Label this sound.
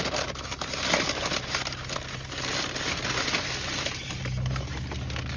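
paper bag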